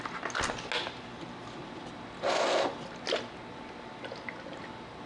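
Hard plastic car-headlight parts being handled: a few light clicks, then one brief louder rustle about two seconds in, with smaller rustles and ticks after.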